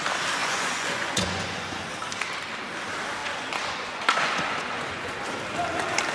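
Ice hockey play in a rink: steady background rink noise broken by two sharp knocks, a heavy one about one and a half seconds in and a louder one about four seconds in, with a few lighter clicks, the impacts of puck, sticks and bodies against boards and ice.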